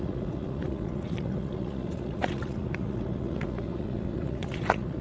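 A boat's engine running steadily, a low rumble with a steady hum, with a few sharp clicks and knocks scattered through it, the loudest about four and a half seconds in.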